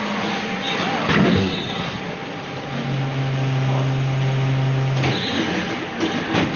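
Valkyrie humanoid robot stepping on a plywood platform. A foot thuds down about a second in, a steady motor hum sounds for about two seconds midway, and two lighter knocks come near the end, over a faint constant machine hum.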